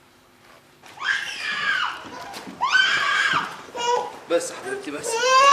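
A feverish infant crying in repeated high-pitched wails, starting about half a second in and growing more insistent towards the end.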